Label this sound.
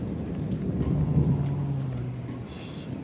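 thunderstorm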